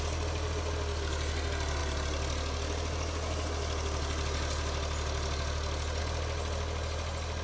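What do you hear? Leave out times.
Fiat 480 tractor's three-cylinder diesel engine running steadily under load while pulling a tine cultivator through soil.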